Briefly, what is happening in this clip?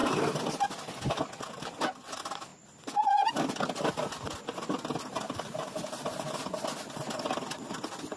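Farm fowl calling.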